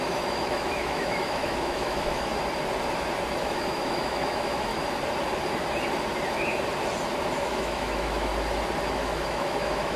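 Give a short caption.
Steady rushing of a jungle stream over rocks, with a constant high insect whine and a few short bird chirps now and then.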